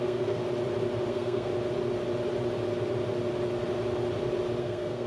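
Hydroelectric turbine-generator unit running, a loud steady machine hum with several held tones over a low rumble.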